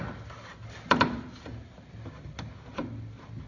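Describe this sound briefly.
A screwdriver working plastic push-in clips loose from a plastic trim panel: irregular clicks, taps and short scrapes of metal on plastic.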